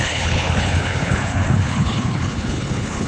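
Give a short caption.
Road traffic.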